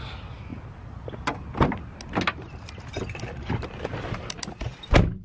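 Someone getting into a car: scattered clicks and knocks of handling, then the car door shutting with a heavy thump about five seconds in.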